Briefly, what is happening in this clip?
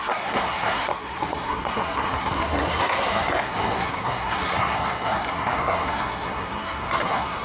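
Ice hockey play: skate blades scraping and carving the ice, with sharp clacks of sticks and pucks now and then.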